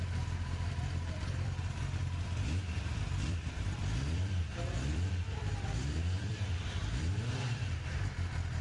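2021 Kawasaki Ninja ZX-10R's inline-four engine running through its stock exhaust. It idles, is blipped up and down in a string of short revs through the middle, and settles back to idle.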